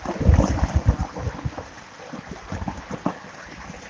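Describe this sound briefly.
Sheet waterfall from a pool's stone water feature splashing steadily into the swimming pool.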